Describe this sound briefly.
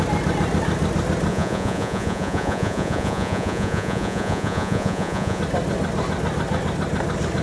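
A vehicle engine idling steadily with a fast, even throb.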